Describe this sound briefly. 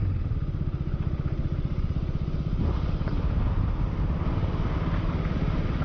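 A motor vehicle's engine running steadily on the move.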